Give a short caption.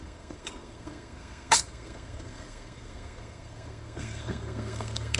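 Gloved hands working a stuck vacuum hose off the carburetor fittings.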